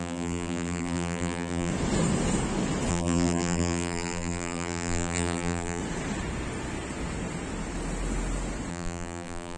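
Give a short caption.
Highway traffic noise: a steady hiss of vehicles passing on the road.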